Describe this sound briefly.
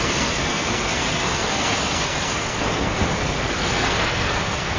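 Thunderstorm.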